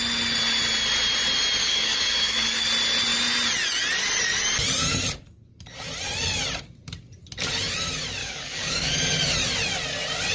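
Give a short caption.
Cordless drill whining as a twist bit cuts through a deadbolt's metal housing to reach its mounting screws. It runs in bursts.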